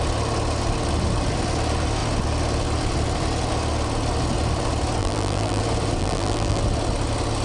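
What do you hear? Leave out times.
Ural Tourist sidecar motorcycle's flat-twin engine running while under way, with heavy wind noise on the microphone.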